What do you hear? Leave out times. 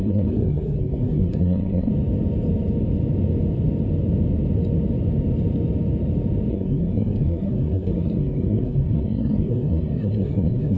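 Airbus A320-200 cabin noise on final approach: a steady engine and airflow rumble with a faint steady whine.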